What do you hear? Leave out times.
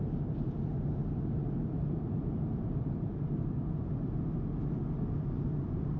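Airbus A330-900neo cabin noise at cruise: a steady, even rush of airflow and engine drone heard from an economy seat.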